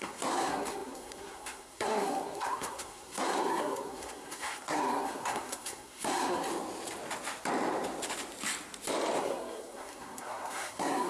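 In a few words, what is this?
tennis ball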